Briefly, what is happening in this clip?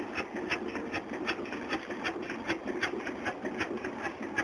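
Erie Engine Works Class D 10 x 12 horizontal stationary steam engine running, its exhaust beating in a steady, rapid rhythm over a continuous hiss of escaping steam.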